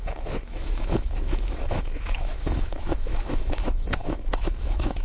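Close-miked chewing of a mouthful of snow: many sharp, irregular crunches as the packed snow breaks up between the teeth, over a steady low rumble.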